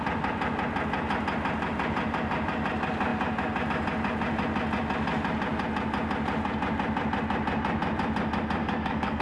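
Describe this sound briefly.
Diesel engine of an Etec 888 high-reach demolition excavator running steadily and evenly as the machine works.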